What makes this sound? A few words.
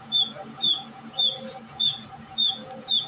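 parrot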